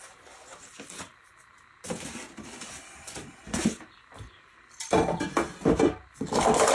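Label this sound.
clatter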